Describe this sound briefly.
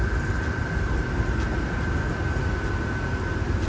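Steady low outdoor rumble with a faint, steady high-pitched tone running through it.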